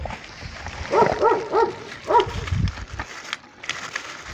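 An animal gives four short pitched calls, each rising then falling, between about one and two and a half seconds in. Under them is the crinkle of plastic packaging being handled.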